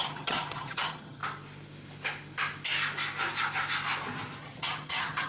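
Dishes and cutlery clinking and knocking on a table in irregular sharp clicks, with a short rustle about two and a half seconds in, over a steady low hum.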